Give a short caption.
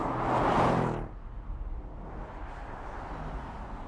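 Audi S7 Sportback's twin-turbo V8 engine under hard driving.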